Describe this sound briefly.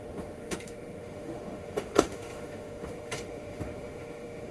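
Scattered light clicks and knocks of hands handling the plastic case of a Blackmagic DaVinci Resolve Speed Editor keyboard.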